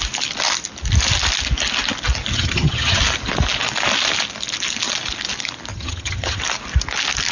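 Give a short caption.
Husky puppy mouthing and chewing a large plush toy: continual rustling and crinkling of fabric and bedding with many small clicks.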